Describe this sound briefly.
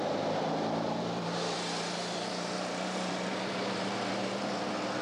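Street traffic: a motor vehicle's engine drones with a slowly falling pitch over a steady traffic din.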